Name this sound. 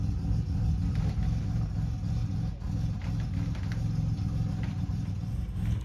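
car engine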